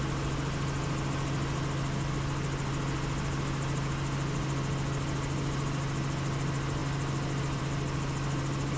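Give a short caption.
Helicopter running steadily: an even engine and rotor drone with a strong, steady low hum that does not change.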